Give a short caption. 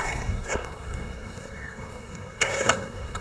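Steel ladle stirring chicken pieces and tomatoes in liquid in a metal cooking pot, scraping and clinking against the pot a few times with a brief metallic ring.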